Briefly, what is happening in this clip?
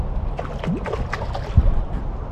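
A hooked American shad splashing and thrashing at the surface as it is reeled through shallow water to the bank, in a run of short, scattered splashes over a steady low rumble.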